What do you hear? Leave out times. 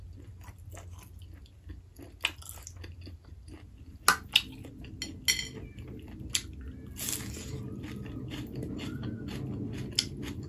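Close-miked eating sounds: chewing with wet mouth clicks and smacks and occasional crunches, as a rice and pork curry meal is eaten by hand.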